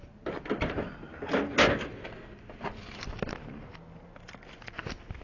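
Scattered knocks and clatters, the loudest a sharp bang about one and a half seconds in, with smaller thuds around it and a few more later.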